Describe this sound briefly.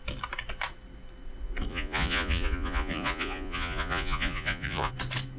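Computer keyboard typing: a few keystrokes, a short pause.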